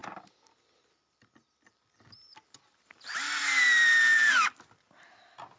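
Cordless drill driving a wood screw into a 2x4: one motor whine of about a second and a half, starting about three seconds in. Its pitch sinks slowly, then drops sharply as it stops. A few light knocks of handling come before it.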